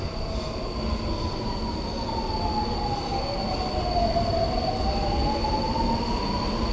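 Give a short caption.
Alstom metro train running in an underground station.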